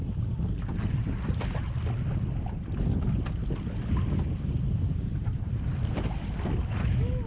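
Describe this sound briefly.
Heavy wind buffeting on the microphone over rushing, splashing sea water along an OC1 outrigger canoe's hull in choppy water.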